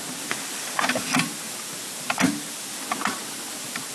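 A few faint, separate clicks and knocks of handling, the loudest about one and a half seconds in, with others near the middle and toward the end.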